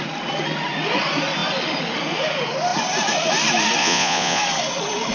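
Small electric motor and drivetrain of an RC crawler truck whining, the pitch rising and falling as the throttle is worked, with a hiss of water thrown up by its spinning tyres growing louder about halfway through.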